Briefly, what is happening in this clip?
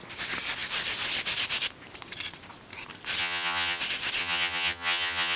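A folded piece of card scrubbed over card stock to blend ink.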